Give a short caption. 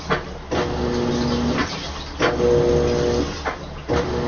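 Old top-loading washing machine agitating a load of blankets.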